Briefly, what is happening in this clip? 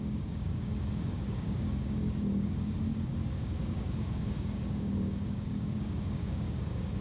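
Polaris Sportsman Highlifter ATV engine running steadily at low revs.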